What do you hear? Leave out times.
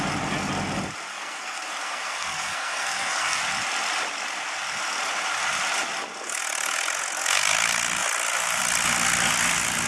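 Allis-Chalmers farm tractor engines running under load as one tractor tows another, hitched to a pull-type combine, through mud.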